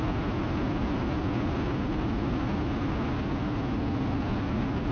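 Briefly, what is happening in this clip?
Harley-Davidson Road King's V-twin engine cruising steadily, mixed with constant wind and road rush. The pitch holds with no gear changes or revving throughout.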